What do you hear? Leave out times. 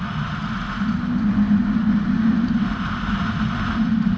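Wind rushing over a pole-held camera's microphone and skis scraping on snow as a skier sets off downhill.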